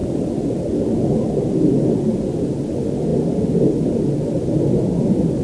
Metabolic Studio Sonic Division Archives:
Airplanes flying over Owens Lake. First airplane you hear is flying very low to ground. Occasional traffic sound. Recorded with Zoom H4N